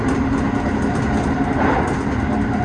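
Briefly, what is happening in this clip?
Tobu 6050 series electric train heard from inside the lead car: a steady hum with a few constant tones over a low rumble, unchanging in pitch and level.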